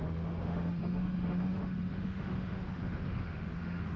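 Jeep Wrangler TJ engine running steadily as it drives along a dirt track, its note lifting slightly about a second in and easing off later. Wind noise on the outside-mounted microphone.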